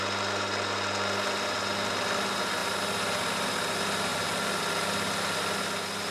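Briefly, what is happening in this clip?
Milling machine spindle turning a 12 mm carbide end mill at about 1000 rpm while it cuts along a metal bar, a steady machine hum with the whir of the cut.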